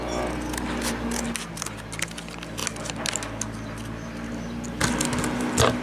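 Scissors snipping and cutting open a plastic blister pack of liquid dye vials, with plastic crinkling and clicking, and a couple of louder scrapes near the end, over a steady low hum.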